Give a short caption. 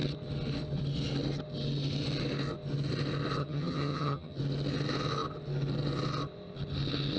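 Wood lathe spinning an ash blank while a turning tool scrapes and cuts the wood in repeated passes, over the lathe's low hum.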